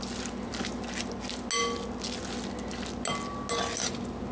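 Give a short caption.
Spoon stirring a thick chicken and mayonnaise filling in a glass bowl: soft continuous scraping, with a few ringing clinks where the spoon strikes the glass.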